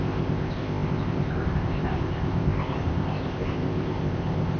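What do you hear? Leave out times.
Ambience of pool water lapping, under a steady low mechanical hum, with faint scattered bird chirps.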